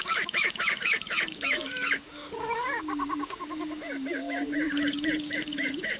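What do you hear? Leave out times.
Greater prairie chickens booming on a lek: a steady low hooting hum, with quick cackling and whooping calls over it that come in fast repeated runs.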